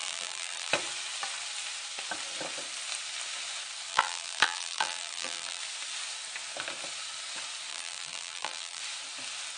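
Sliced bitter melon and garlic sizzling in hot oil in a nonstick frying pan as they are stir-fried: a steady hiss with scattered knocks and scrapes of the spatula and pan, a few sharper ones around three and a half to four and a half seconds in.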